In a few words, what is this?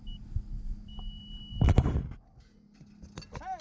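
shotgun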